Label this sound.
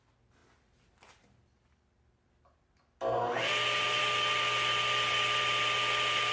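radial arm saw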